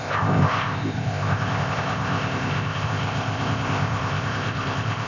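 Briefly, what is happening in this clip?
2005 Ford E350 van's engine idling steadily.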